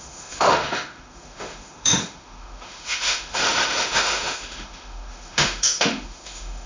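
Hand tools and parts being handled on a workbench: a few sharp knocks and clacks, the loudest a little over half a second in, with a stretch of rustling and scraping in the middle.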